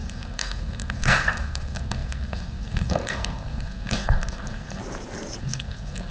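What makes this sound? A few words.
phone glass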